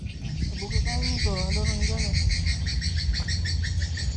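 Insects chirping in a fast, even pulsing trill over a steady low rumble. A brief wavering call in a lower pitch comes about a second in.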